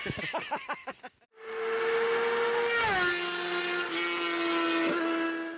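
A motorcycle passing by at speed: a steady engine note that drops sharply in pitch as it goes past, about two and a half seconds in, then holds at the lower pitch until it cuts off at the end.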